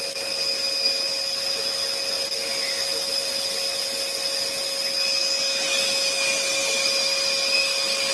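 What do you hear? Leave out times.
Scroll saw running and cutting a thin wooden bracket, with a dust extractor running alongside.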